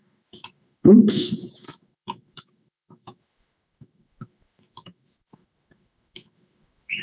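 Scattered faint computer mouse clicks while screen sharing is being set up, with one loud short sound about half a second in.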